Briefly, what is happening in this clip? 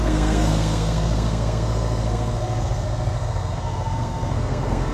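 Vintage tractors driving past one after another, their engines running at a steady road pace, with a swell of noise each time one goes by close.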